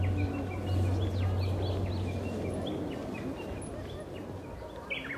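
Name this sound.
bird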